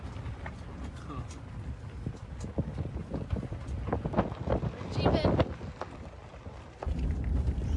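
A Jeep driving on a rough dirt road: a steady low rumble with scattered knocks and rattles, and wind buffeting the microphone at the open window. A short burst of a person's voice about five seconds in; about seven seconds in the rumble suddenly gets louder.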